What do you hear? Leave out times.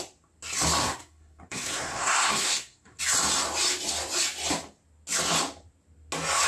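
Metal spatula scraping and stirring through a thick mash of boiled amla and melted jaggery in a kadhai.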